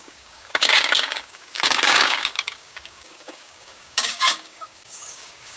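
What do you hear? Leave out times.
Snail shells scrubbed with a steel-wool pad and handled in a metal bowl of water: irregular bursts of scratchy rubbing and wet clatter, with several louder bursts mid-way.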